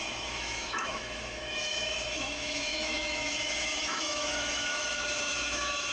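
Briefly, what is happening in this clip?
Kyosho Caliber 60 RC helicopter in flight: its O.S. .61 two-stroke glow engine and rotors run steadily.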